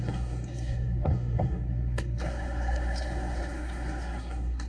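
Insignia portable ice maker running just after being switched on: water trickling and dripping inside it, with a low hum and two sharp clicks a little over a second in. A steady whine comes in about halfway through and stops shortly before the end.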